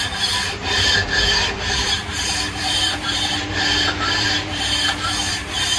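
Honda Civic engine block's deck being faced by hand, with rhythmic rasping strokes of about two to three a second that stop abruptly near the end.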